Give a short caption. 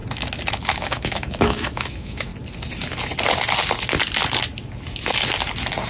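Packaging handled by hand: crinkling, rustling and tearing between scattered clicks and taps.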